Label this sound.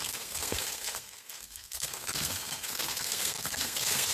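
dry branches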